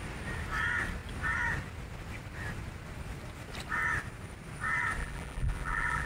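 A bird calling outdoors: five short calls, two close together about a second in, then three more about a second apart near the end. A single dull thump falls between the last two calls.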